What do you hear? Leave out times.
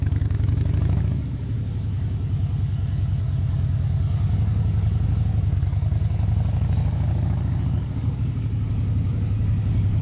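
Harley-Davidson V-twin motorcycle engine, heard from the rider's seat.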